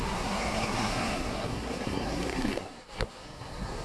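BMW G 310 GS single-cylinder motorcycle engine under way, its note rising as it accelerates, over a rush of wind and road noise. About three seconds in the sound dips briefly, with a sharp click.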